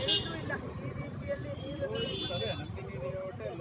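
A woman speaking into a cluster of reporters' microphones over steady street traffic rumble. Two short high-pitched sounds stand out, one at the very start and one about two seconds in.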